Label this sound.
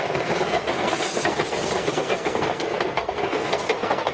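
passenger train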